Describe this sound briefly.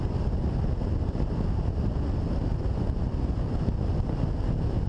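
Steady wind rush over the microphone of a camera on a BMW motorcycle riding at highway speed, mixed with the bike's engine and tyre noise.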